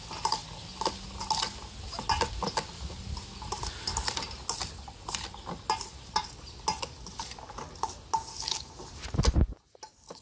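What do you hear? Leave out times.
Metal spoon clinking and scraping in a stainless steel mixing bowl as chunky mango salsa is stirred.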